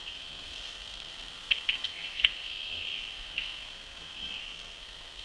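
Outdoor feeder ambience: a steady high-pitched chorus hum, with several short, sharp bird chips clustered about two seconds in and a few brief chirps later.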